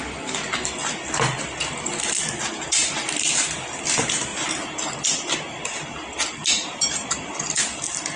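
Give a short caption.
Close-up eating sounds: raw lettuce leaves being bitten and chewed, with irregular crisp crunches and wet mouth sounds.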